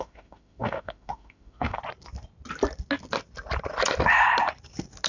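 Close-up mouth sounds of drinking water from a plastic bottle: gulps and swallows, then scattered small clicks and smacks of the lips and mouth, with a louder rush of noise about three and a half seconds in.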